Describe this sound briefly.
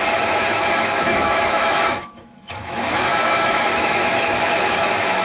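Metal lathe running and cutting a phosphor bronze bar, a steady machining sound.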